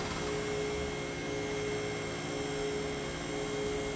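Electric hydraulic power unit of a MaxJax portable two-post lift running steadily as it raises a car, a constant motor-and-pump hum.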